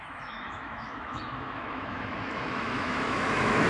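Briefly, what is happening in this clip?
A car passing on the road.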